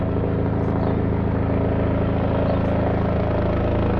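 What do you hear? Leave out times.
Airbus H145 rescue helicopter approaching.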